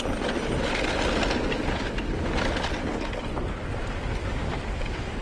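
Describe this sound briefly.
Mountain bike rolling fast down a dirt trail: a steady wind rumble on the bike-mounted camera's microphone, tyre noise on the loose dirt, and scattered short clicks and rattles from the bike over bumps.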